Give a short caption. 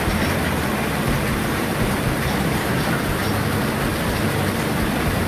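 Tractor-driven grain thresher running steadily: a loud, even mechanical noise with the tractor engine's low hum underneath.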